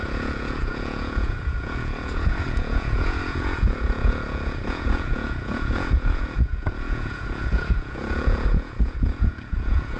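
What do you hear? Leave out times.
Honda CRF450R's single-cylinder four-stroke engine revving up and down continuously as the dirt bike is ridden hard along a rough trail, with frequent thumps and rattles from the bike over the bumps.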